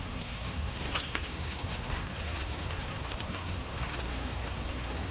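Tortillas with brisket and cheese sizzling steadily in oil and butter on a hot flat-top griddle, with a few light clicks of a metal spatula on the steel about half a second in.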